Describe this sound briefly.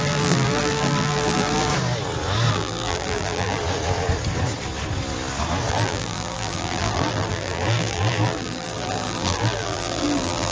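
Stihl petrol string trimmer cutting grass, its engine revving up and falling back again and again as the throttle is squeezed and released.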